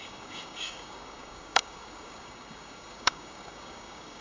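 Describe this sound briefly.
Rural outdoor ambience.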